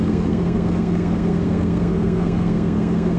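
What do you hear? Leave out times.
The engine and propeller of a Sport Cruiser light aircraft in cruise, a steady loud drone with a strong low hum, heard inside the cabin. The aircraft is powered by a four-cylinder Rotax 912.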